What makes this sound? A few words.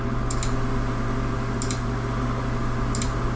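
computer mouse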